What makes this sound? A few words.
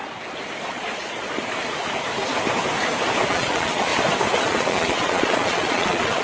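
floodwater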